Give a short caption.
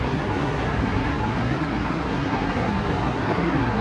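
Steady city traffic din: a continuous low rumble of road vehicles with no distinct events.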